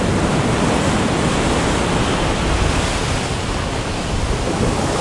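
Rough sea water churning and rushing past a ship's hull, with wind: a steady, even rush of noise.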